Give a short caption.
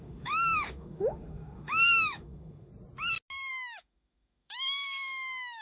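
Kittens meowing. First comes a few short, high meows and a brief squeak over background hiss.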